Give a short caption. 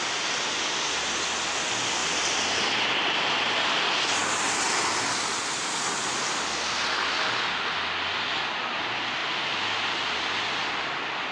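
Small surf breaking and washing up a sandy beach, the wash swelling and easing several times, with wind buffeting the microphone.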